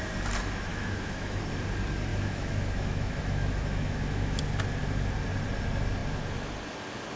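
Steady low rumble and hum around an open glass-door drinks cooler, with sharp clicks of a plastic bottle being gripped and pulled off the shelf about four and a half seconds in. The rumble drops away near the end.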